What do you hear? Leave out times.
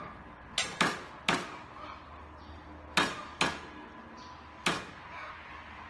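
A cleaver strikes down hard on garlic cloves on a wooden chopping board, about nine sharp blows, mostly in pairs, each with a short metallic ring from the blade: the cloves being crushed under the flat of the cleaver.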